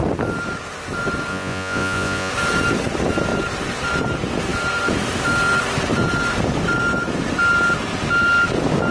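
Travel alarm of a Marine Travelift boat hoist beeping steadily, about two short beeps a second, while the lift drives with a boat slung in it. Underneath is the lift's engine running and wind buffeting the microphone.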